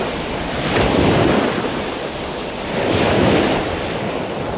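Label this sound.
water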